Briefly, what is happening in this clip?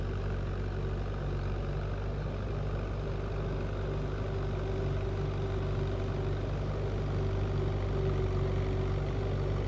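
Farm tractor's diesel engine running steadily under load as it drags a leveller through a flooded, muddy paddy field. It grows gradually louder as the tractor comes closer.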